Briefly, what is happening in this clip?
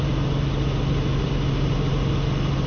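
Helicopter in flight.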